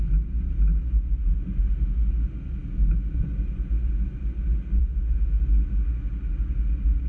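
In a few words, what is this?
wind noise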